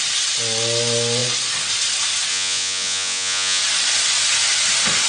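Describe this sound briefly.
Ribeye steak sizzling steadily in a hot frying pan as it goes back into the pan and is turned.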